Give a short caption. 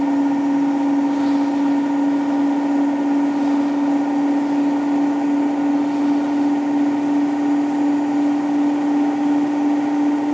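Indesit Innex BWE91484 washing machine in its final spin, the drum held at a constant high speed.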